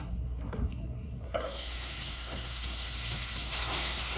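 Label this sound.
frying onion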